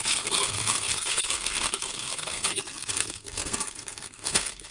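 Sealed printed tissue wrapping crinkling and rustling as it is handled and turned over, loudest in the first couple of seconds and fainter toward the end.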